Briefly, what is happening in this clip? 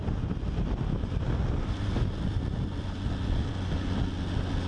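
Suzuki Bandit 600's inline-four engine running steadily while riding, under heavy wind rumble on the microphone.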